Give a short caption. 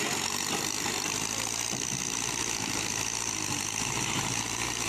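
Manitou TLB 740S backhoe loader's diesel engine running steadily while the machine works its front loader bucket into a pile of broken stone.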